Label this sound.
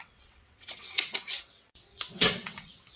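desoldering pump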